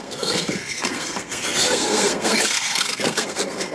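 A 4x4 R/C monster truck driving on a dirt track, its small motor whining up and down in pitch with the throttle over the hiss of tyres on dirt.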